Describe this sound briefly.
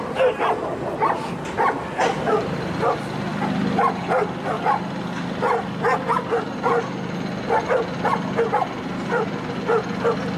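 A pack of stray dogs barking at a leashed police dog, several dogs at once.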